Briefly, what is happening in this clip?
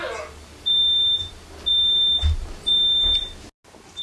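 Smoke alarm sounding.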